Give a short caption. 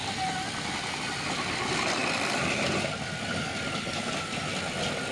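Battery-powered Trackmaster toy train motor whirring along plastic track with a thin steady whine, joined by the clicks and clatter of plastic trucks.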